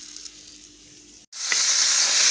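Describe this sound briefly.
Egg-and-flour batter sizzling as it fries in a frying pan.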